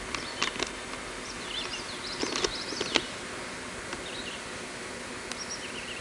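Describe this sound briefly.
Outdoor ambience: birds chirp now and then over a steady hum and hiss, broken by a few sharp knocks.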